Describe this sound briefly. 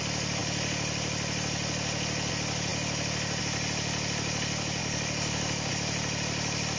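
Kubota BX25D's three-cylinder diesel engine running steadily, with no change in speed.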